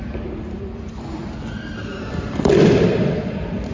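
A judoka thrown by a ko-uchi-gari (minor inner reap) lands on his back on judo tatami mats: a single sharp slap-thud about two and a half seconds in, echoing briefly in the hall.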